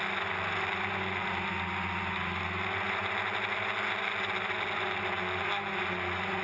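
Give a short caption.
Electric motors and propellers of a DJI Phantom quadcopter buzzing in flight, heard from the camera mounted on the drone. The pitch drifts up and down as the throttle changes, over a steady hiss.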